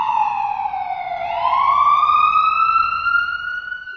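Emergency-vehicle siren wail: one slow cycle, the pitch sliding down for about a second and a half, then climbing back up, getting quieter near the end.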